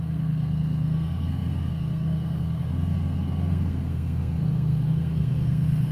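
An engine idling with a steady low hum, typical of a tow vehicle waiting on a boat ramp while boats are pulled out.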